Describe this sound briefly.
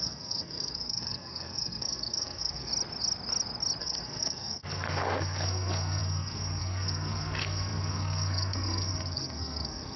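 Insects chirping.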